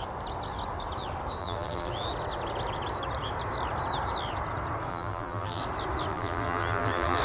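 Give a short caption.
Birds chirping over a low wind rumble.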